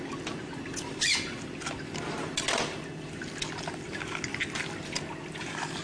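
Water trickling and splashing while a salmon is cleaned and gutted, over a steady low hum. Two brief sharp sounds cut in, the louder one a little under three seconds in.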